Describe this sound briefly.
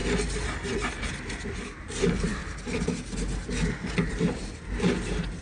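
A brush scrubbing a motherboard wet with thinner: irregular scratchy rubbing strokes, with a low rumble underneath.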